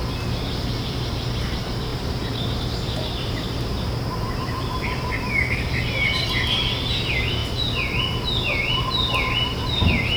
Bird calls, Early morning, Crowing sounds
Zoom H2n MS+XY